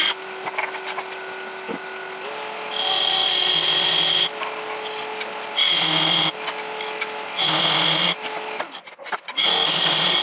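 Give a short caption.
Laguna wood lathe running with a steady motor hum while a long-handled turning tool cuts the spinning wooden blank in repeated passes, each cut a burst of hissing, scraping noise.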